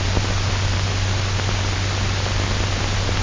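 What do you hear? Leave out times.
Steady hiss and low hum of an old optical film soundtrack, with a couple of faint clicks.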